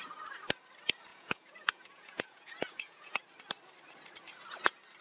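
Metal spatula clinking and scraping against a large shallow metal pan as pasta is stir-fried, in sharp, uneven strokes about two a second.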